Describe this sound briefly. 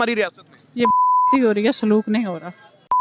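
Two censor bleeps.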